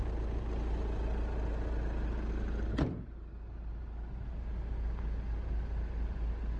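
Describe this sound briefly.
Volkswagen CC's engine idling steadily, heard loudly while the hood is up.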